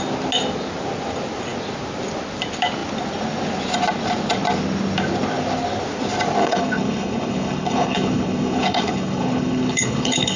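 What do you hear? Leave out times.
Scattered light metallic clicks and ticks, about fifteen at uneven intervals, as fingers work thread through the needle-bar thread guide and needle of a Singer 241-12 industrial sewing machine. A faint steady low hum runs underneath.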